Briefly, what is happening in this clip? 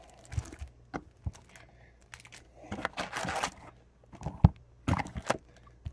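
Plastic wrapping crinkling and tearing, with clicks and taps from handling, as a box of trading card packs is unwrapped and opened.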